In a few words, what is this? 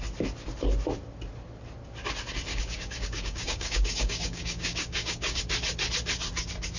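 shoe brush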